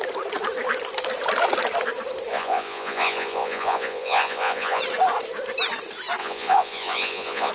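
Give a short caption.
Waterfowl calling.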